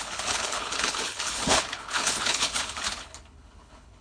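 Packing paper rustling and crinkling inside a cardboard shipping box as it is unpacked by hand. The rustling dies away about three seconds in.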